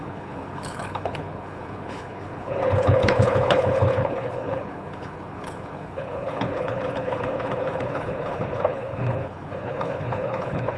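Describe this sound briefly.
Juki sewing machine running in four short stretches with brief stops between them, as it stitches slowly across a bag corner through several layers.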